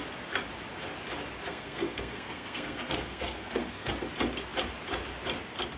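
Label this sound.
hex key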